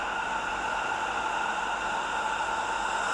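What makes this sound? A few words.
noise swell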